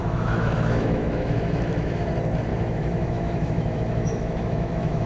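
Engine idling close by: a steady low throb.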